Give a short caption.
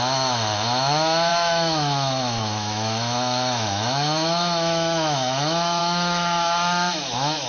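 Proquip MS 5800 two-stroke chainsaw revving up and cutting through a tamarind trunk. Its engine pitch rises and sags again and again as the chain bites into the wood.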